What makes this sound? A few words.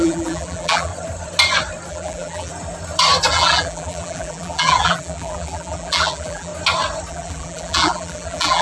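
spatula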